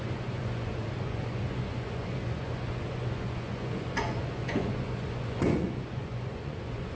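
Steady low hum of a gym's ventilation, with a sharp knock a little past the middle and two fainter clicks shortly before it.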